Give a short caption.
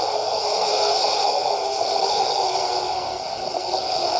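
JR West 221 series electric train running past at close range, a steady rolling rumble and hiss of wheels on rail, with a faint whine that falls slowly in pitch as the train slows.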